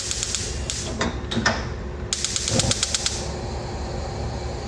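Gas stove burner igniter clicking rapidly in two runs of sparks, each about a second long, the second stopping as the burner lights.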